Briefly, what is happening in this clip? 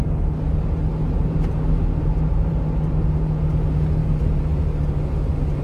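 Engine drone and tyre and road noise inside a 1-ton truck's cab at steady highway speed on wet pavement, with a steady low hum throughout.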